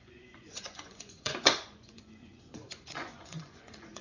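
Paper strips and tape being handled and pressed onto cardboard: a few short rustles and crackles, the loudest about one and a half seconds in.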